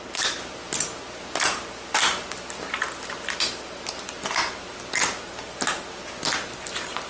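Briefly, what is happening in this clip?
Clear slime being squeezed, pressed and kneaded by hand, giving a run of short wet squelches and popping clicks as air is squeezed out.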